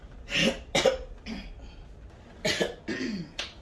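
A woman coughing in two short fits, the first about half a second in and the second near three seconds. The cough is an early symptom of a COVID-19 infection.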